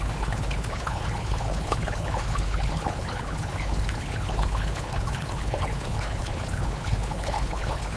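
Running water trickling and splashing steadily, with many small droplet sounds, over a low steady rumble.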